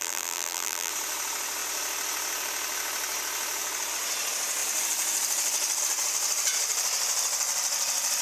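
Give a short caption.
Air-cooled Eicher three-cylinder diesel engine running steadily, driving a generator alternator.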